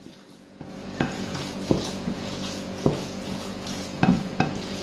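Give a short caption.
Hands squishing and mixing a wet tuna fish-ball mixture in a glass bowl, with several sharp clinks against the glass, over a steady low hum.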